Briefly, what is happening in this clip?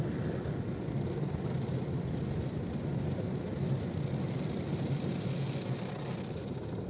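Automatic car wash heard from inside the car: a steady rush of water spray beating on the windshield and body, with the wash machinery running underneath. The spray hiss swells louder several times as the jets pass over.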